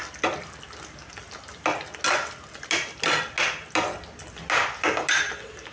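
Steel slotted spoon stirring thick masala in a kadai, clicking and scraping against the pan in short, irregular strokes, about two a second from about one and a half seconds in.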